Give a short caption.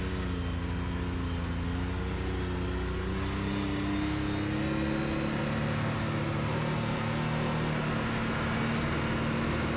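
Can-Am X3 side-by-side engine running under way, heard from inside the cab, its revs rising and falling gently as it is driven along a dirt trail.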